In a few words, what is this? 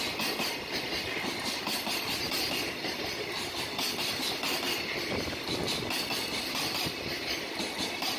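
freight train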